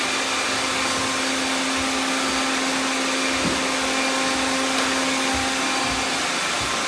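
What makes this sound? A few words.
robot vacuum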